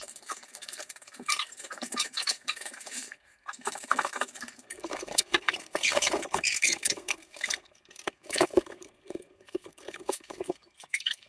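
Fast-forwarded timelapse sound of a person and a large dog tussling on a rug: a dense, rapid patter of clicks and rustles with squeaky, chattering high-pitched bits.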